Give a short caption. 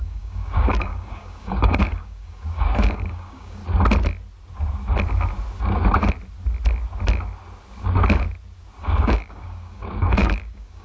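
Men's eight rowing shell under way, heard from a rigger.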